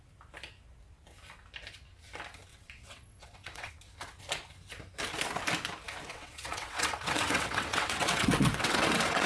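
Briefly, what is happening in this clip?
Gift wrapping paper and tissue paper crinkling and rustling as hands fold them around a small present.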